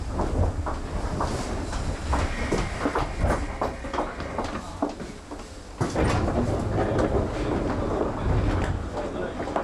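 Station platform noise with the train standing at the platform: a run of short knocks and clatter over a low rumble, with indistinct voices, getting louder about six seconds in.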